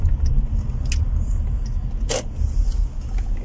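Low steady rumble of a car being driven, heard from inside the cabin, with a couple of short clicks about a half and two seconds in.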